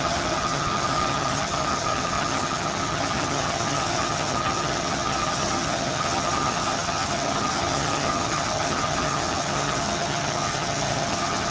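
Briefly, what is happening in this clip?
Steady cabin noise of a bus driving through a road tunnel: tyre and engine noise that does not let up, with a thin steady high whine running through it.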